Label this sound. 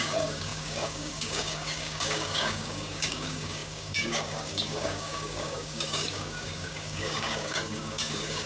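frying food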